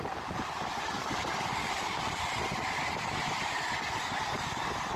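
LNER Azuma high-speed train passing at speed, a steady rush of wheels on rail and air.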